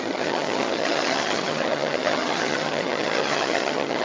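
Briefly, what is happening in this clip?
Double-stack intermodal container cars of a freight train rolling past: a steady rumble of steel wheels on rail with a rhythmic clickety-clack as the wheels cross rail joints.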